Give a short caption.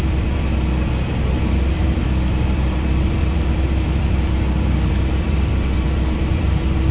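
Farm tractor engine running steadily under load, heard from inside the cab while a grain cart's unloading auger pours shelled corn into a truck trailer. It makes a steady low drone with a constant hum through it.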